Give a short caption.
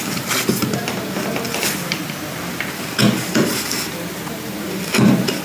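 Hand carving chisel paring and scraping into wood: faint scraping with a few sharp clicks as the blade cuts.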